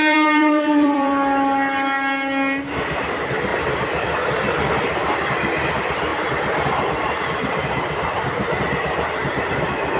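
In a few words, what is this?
train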